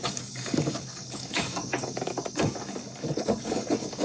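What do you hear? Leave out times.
Light, irregular clicks and scrapes of a hand tool working the 6 mm hex-head bolts on a steering column.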